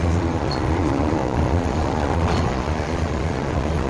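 Steady noise of heavy road traffic on a multi-lane highway, cars, vans and taxis passing below, with a strong low rumble.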